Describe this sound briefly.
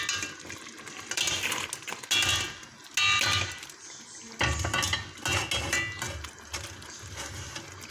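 A spoon stirring and scraping through thick creamy sauce in a stainless steel pot, with irregular clinks of metal against the pot. Later, cooked penne is tipped in from a metal mesh strainer, which knocks against the pot.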